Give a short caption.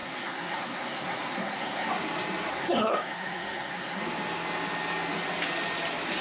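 Water running steadily from a kitchen sink tap.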